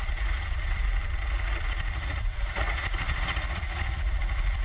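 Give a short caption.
A 31 hp Mud Buddy HyperDrive surface-drive mud motor pushing a jon boat along at a steady cruise, running with a constant low drone. A couple of sharp knocks come through.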